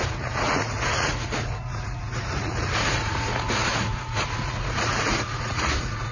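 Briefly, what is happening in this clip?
Tissue paper rustling and crinkling in irregular bursts as a Shih Tzu tugs and noses through it.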